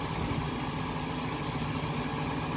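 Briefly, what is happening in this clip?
MAN TGS 26.320 refuse truck's six-cylinder diesel engine idling steadily while the truck stands still for loading.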